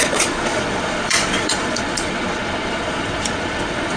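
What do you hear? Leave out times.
Metal canning lids and screw bands clinking on glass mason jars as the lids are set in place and the bands screwed on: scattered clusters of sharp clicks and light metallic rings.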